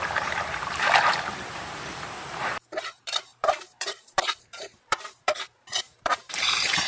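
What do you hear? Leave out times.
Water sloshing and trickling as a woven basket of harvested peanuts is rinsed in river water.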